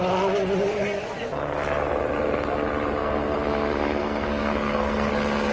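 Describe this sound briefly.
A rally car's engine revving hard past on a gravel stage.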